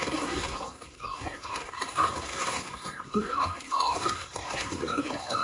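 Water poured from a plastic cup splashing over a Labrador puppy in a bathtub, while the puppy whimpers in short, high whines again and again.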